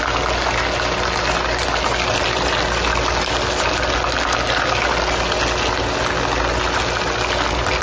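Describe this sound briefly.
Chicken leg quarter sizzling in shallow oil in a skillet: a steady hiss full of constant small pops and crackles, with a few sharper clicks now and then.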